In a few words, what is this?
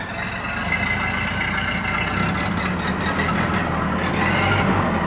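car engine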